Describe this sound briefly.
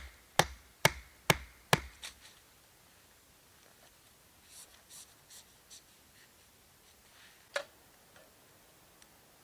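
A carved wooden tent stake being knocked into the ground.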